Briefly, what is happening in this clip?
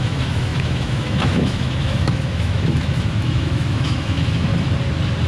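Thaco Forland FC950 4WD truck's diesel engine labouring under load as it crawls up a steep clay slope, a steady low drone.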